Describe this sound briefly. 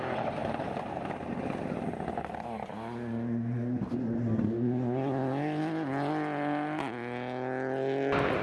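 Rally cars' engines at full throttle, one car after another passing on the stage. Each engine revs up and drops in pitch at gear changes, over and over.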